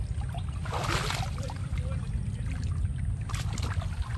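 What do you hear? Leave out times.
Pond water splashing and trickling as a bamboo-framed fishing net is handled and its catch picked through, with scattered small clicks.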